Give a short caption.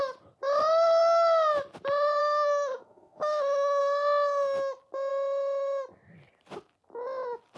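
Squeaky rubber chicken toy being squeezed again and again.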